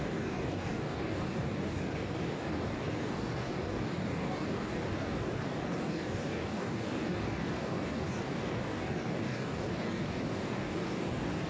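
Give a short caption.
Pacific Ocean surf breaking offshore and washing up a flat sand beach on an incoming tide: a steady wash of wave noise with no single crash standing out.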